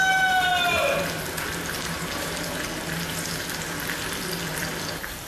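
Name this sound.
rooster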